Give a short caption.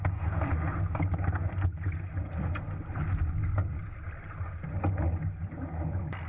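Wind buffeting the microphone and water rushing along the hull of a Shaw 650 sport boat under sail, a steady low rumble with a wash of water noise.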